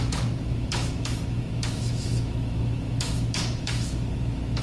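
Chalk writing on a blackboard: short, irregular taps and scratches as the strokes of an equation go down, over a low steady hum in the room.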